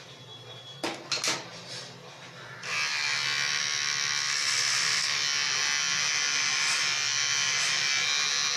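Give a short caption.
Electric hair clipper buzzing as it shaves the sides of a head.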